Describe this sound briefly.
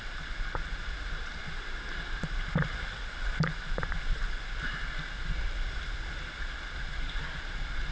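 Water splashing and lapping right at a camera held at the surface by a swimmer, with about a dozen sharp irregular splashes or knocks over a steady rush of water.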